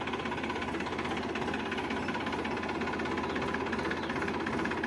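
Massey Ferguson 7250 tractor's diesel engine running steadily at idle, with a fast, even firing beat.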